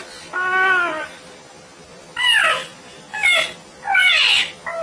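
Parrot mimicking human moaning: six drawn-out, wailing calls, several sliding down in pitch.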